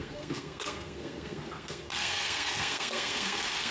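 Raw chicken pieces spooned from a stainless-steel bowl into hot butter and oil in a pan, with a few clinks of spoon on bowl. About two seconds in the frying sizzle jumps suddenly louder and stays steady as more chicken lands in the hot fat.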